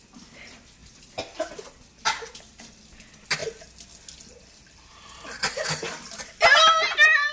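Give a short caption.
Kitchen tap running into a stainless-steel sink while girls rinse and spit out a mouthful of cinnamon, with short coughs and splutters.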